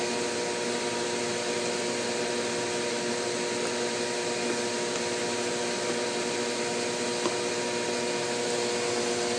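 Steady hum of a fan-like motor running: several held tones over a faint hiss, with one light tap about seven and a half seconds in.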